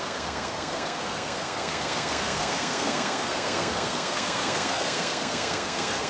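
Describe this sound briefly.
Sea water washing and lapping against rocks.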